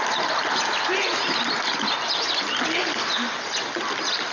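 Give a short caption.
Small waves lapping against a concrete lakeshore wall.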